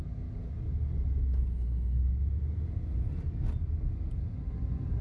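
Car driving on a hill road, a steady low rumble of engine and tyre noise heard from inside the cabin.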